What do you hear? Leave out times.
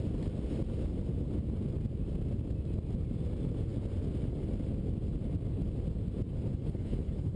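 Rushing air buffeting the microphone of a camera mounted on a hang glider in flight: a steady low rumble.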